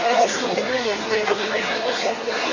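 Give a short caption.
Crowd chatter: many voices talking and calling over one another continuously, with no single voice standing out.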